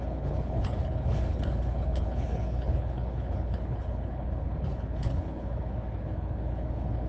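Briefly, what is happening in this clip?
Scania N94UD double-decker bus's diesel engine running steadily under way, heard from inside on the upper deck, with interior rattles and clicks.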